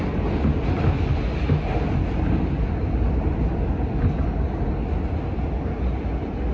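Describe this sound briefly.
Kawasaki R160B subway train with Siemens propulsion running at speed, heard from inside the car: a steady, loud rumble of wheels on rail.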